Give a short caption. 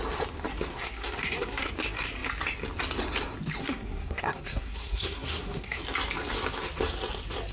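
Close-miked chewing and crunching of Cheetos-crusted fried chicken.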